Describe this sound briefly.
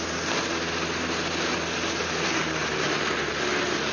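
Piper Cherokee's engine and propeller running steadily, heard from inside the cabin, on approach to landing. The engine note shifts slightly a few times.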